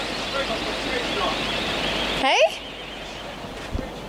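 Steady rushing noise of wind and sea on an open boat deck, which drops away suddenly about two and a half seconds in.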